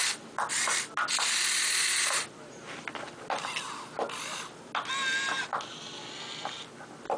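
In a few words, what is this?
RC excavator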